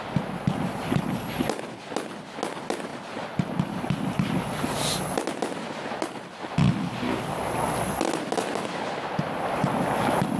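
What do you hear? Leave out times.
Compound firework cake (Event Orange Dragon Box) firing a long, irregular string of shots.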